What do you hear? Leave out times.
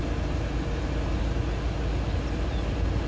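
Steady low outdoor rumble.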